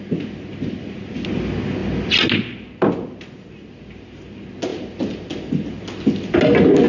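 Snooker balls clicking on the table: sharp clicks of the cue tip striking the cue ball and of balls knocking into each other, several spread out, with a louder clatter near the end.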